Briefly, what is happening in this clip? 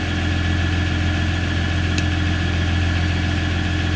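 A steady low mechanical hum, like an idling engine, with a few constant tones above it, unchanging throughout.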